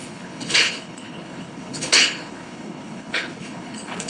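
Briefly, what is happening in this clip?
Light, irregular clinks, about seven of them, a couple leaving a faint, brief ringing.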